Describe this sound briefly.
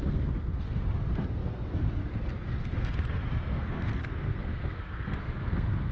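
Wind buffeting the microphone: a loud, steady low rumble with a hiss above it and a few faint ticks.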